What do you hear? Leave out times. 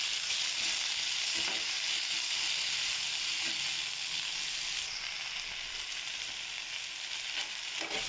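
Sliced onions sizzling in hot oil in a metal kadhai, with a metal spoon scraping and stirring them around the pan.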